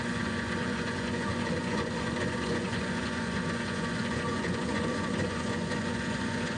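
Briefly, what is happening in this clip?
Clausing Kalamazoo horizontal bandsaw running, its blade cutting through 416 stainless steel round bar under coolant: a steady mechanical hum with a constant whine.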